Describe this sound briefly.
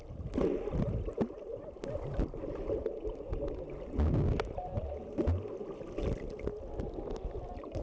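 Underwater sound from a submerged camera: a muffled, uneven low rumble and slosh of water moving around it, with occasional short clicks.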